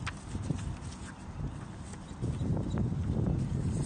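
Outdoor roadside noise: a low rumble with a few light clicks, growing louder about two and a half seconds in.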